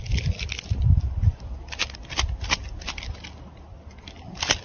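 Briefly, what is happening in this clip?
Small wood fire crackling under a cooking pan.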